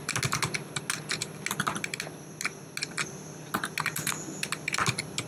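Computer keyboard being typed on: short irregular runs of key clicks, with a brief lull about halfway through.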